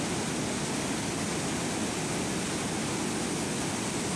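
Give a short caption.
Waterfall, white water pouring down over rocks in a steady, loud rush of noise.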